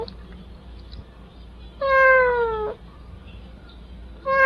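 Domestic cat meowing: the tail end of one meow at the very start, then a full meow about two seconds in and another starting near the end, each about a second long and sliding slightly down in pitch.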